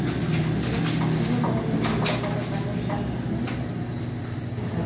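Scattered light taps and clicks of hands and tools working on aluminum cabinet frames, about one or two a second, over a steady low hum.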